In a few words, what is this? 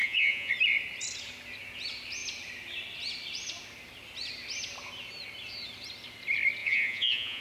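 bird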